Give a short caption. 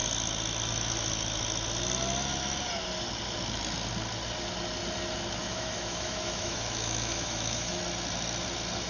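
Kubota M6040S tractor's diesel engine running steadily under load as it plows through flooded rice-paddy mud.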